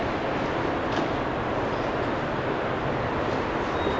Soundscapes > Urban
Old recording, made probably with phone, during my 2015 January work commute. Part 5: Footsteps on platform You can hear traffic from a street nearby, PA and some distinctive footsteps.